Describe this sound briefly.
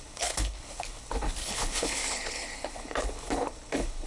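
Plastic shrink wrap being torn off sealed trading-card boxes and crumpled by hand: irregular crinkling and crackling with a few sharper snaps, plus light knocks of the cardboard boxes being handled.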